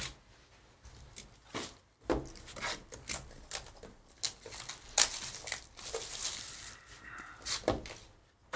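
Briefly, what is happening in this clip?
Cardboard trading-card box being handled and opened: irregular light clicks and taps, with a few louder knocks and a brief scrape of cardboard.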